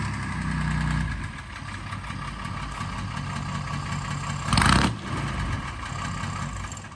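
The GMC DH478 Toro-Flow V6 diesel of a 1972 GMC Napco K5500 running at low speed as the truck creeps forward. A brief loud rush of noise comes about four and a half seconds in, and the engine sound fades out near the end.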